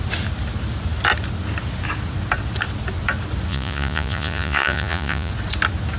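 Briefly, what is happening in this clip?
Small scattered clicks and scrapes of a 9V battery snap connector being worked off an old 9V battery's terminals by hand.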